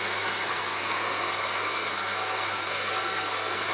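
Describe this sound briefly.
Motor-driven demonstration rig running steadily, its steel shaft spinning in pillow-block bearings: an even mechanical hum with a steady low tone underneath and no change in speed.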